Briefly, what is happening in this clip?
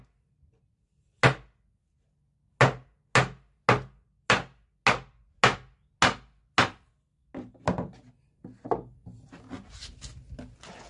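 Hammer blows on a scrap-wood impact block and flathead screwdriver, knocking nailed wooden pieces loose from an oak chest panel. Dozens of sharp knocks come in irregular runs with short pauses.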